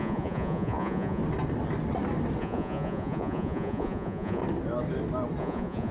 Bruxelles Airport (BRU), Belgium - on the sliding carpets
Brussels airport, passengers arriving at the terminal and carrying trolleys on the sliding carpets connecting the terminal with the departure gates